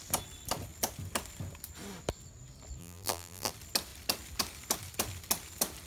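Rapid, regular chopping strikes of a blade on palm leaves, about three a second, with a brief pause near the middle.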